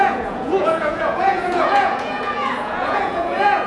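Spectators shouting and talking over one another, many voices overlapping.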